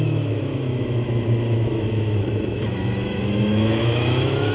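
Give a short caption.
Suzuki GSX-R 750 K5's inline-four engine heard from on board at speed.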